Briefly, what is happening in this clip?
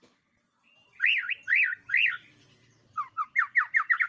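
White-rumped shama singing.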